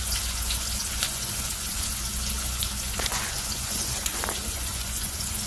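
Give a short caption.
Sliced onions and green chilies sizzling in hot oil in a pot, a steady frying hiss with scattered crackles and pops.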